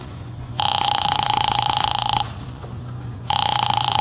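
Telephone ringing twice: a buzzy ring of about a second and a half, a pause, then a second ring starting near the end, as a call goes through to the other end.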